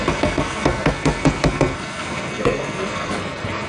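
A quick run of sharp knocks against the stainless steel cooking pot, about five a second, stopping about two seconds in, then one more knock; under them a steady hiss of the vegetable stew cooking.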